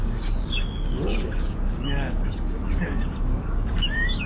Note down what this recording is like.
starlings on the harbour light ... xlr sass to zoom h5 ... bird calls from ... lesser black-backed gull ... herring gull ... grey heron ... wren ... ostercatcher ... harbour noises and a conversation about a walrus ...